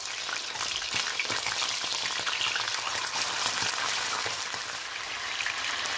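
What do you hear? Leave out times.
Fish steaks frying on high heat in hot oil in a stainless steel pot.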